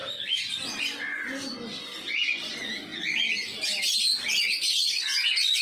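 Rose-ringed parakeet calling: a quick, continuous run of short, high chirps and squawks.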